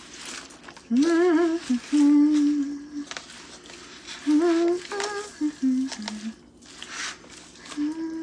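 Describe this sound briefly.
A woman humming a tune to herself in about five short phrases with pauses between them, over faint clicks and scrapes of a spatula stirring salad in a plastic container.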